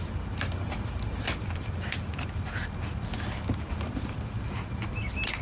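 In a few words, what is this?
dipstick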